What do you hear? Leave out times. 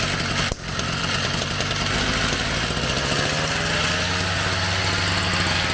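80cc two-stroke motorized-bicycle engine on a homemade cargo trike running under way, its pitch rising and falling as the trike is ridden.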